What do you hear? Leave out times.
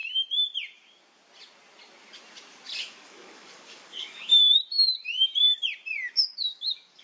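Oriental magpie-robin (kacer) singing in the loud 'nyemplong' style.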